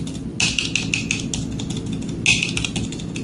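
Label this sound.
keyboard switches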